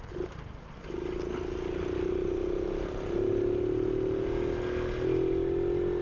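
Honda Biz 125 underbone motorcycle's single-cylinder engine running under way, its note entering about a second in and climbing slowly, with two small steps in pitch along the way.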